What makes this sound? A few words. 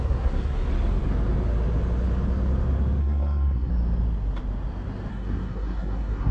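traffic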